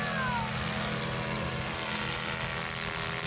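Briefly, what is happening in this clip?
Paramotor engine and propeller running steadily at a constant pitch, slowly growing fainter as the powered paraglider draws away.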